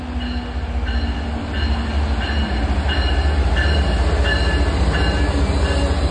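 MBTA commuter rail diesel locomotive drawing in alongside the platform, its engine rumbling and growing louder. Over the rumble a bell-like tone rings about three times every two seconds, typical of a locomotive bell sounding as the train enters a station.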